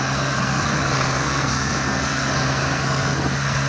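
Snowmobile engine running at a steady cruising speed, heard from on board while riding across snow-covered sea ice, with a constant low hum under the track and wind noise.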